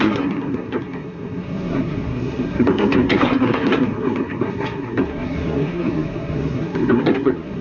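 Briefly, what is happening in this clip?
Kato HD512 crawler excavator working: its diesel engine runs steadily.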